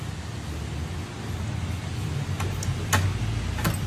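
A vehicle engine rumbles low and steadily, swelling in the middle. Over it come a few sharp metal clicks as a T-handle socket wrench turns on the scooter's front axle.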